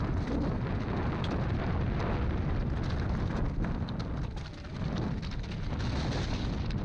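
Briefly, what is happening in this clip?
Commencal Meta SX full-suspension mountain bike descending a loose rocky scree path: tyres crunching over stones and the bike rattling with dense, irregular clatter, over a low rumble of wind on the microphone.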